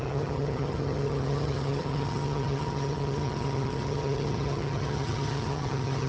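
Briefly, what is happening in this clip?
Motorboat underway at speed: its engine runs steadily with a strong low hum, over the rush of water along the hull and wake.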